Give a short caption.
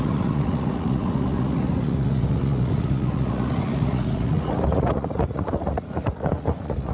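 John Deere tractor's diesel engine running steadily under way, with its note changing a few times.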